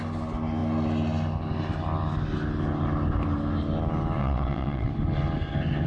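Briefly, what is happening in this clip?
A motor engine running steadily with an even hum whose pitch drifts slightly.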